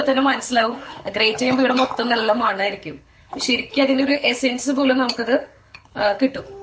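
A woman talking, with light clinks and taps of kitchen utensils against mixing bowls.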